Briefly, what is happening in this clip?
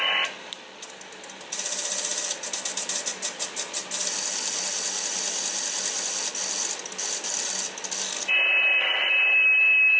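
Xiegu G90 HF transceiver running its automatic antenna tune.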